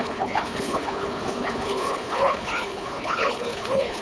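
Several children's voices chattering and calling over one another, no single voice clear.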